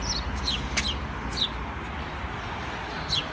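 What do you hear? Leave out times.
Small birds chirping in many short, high chirps.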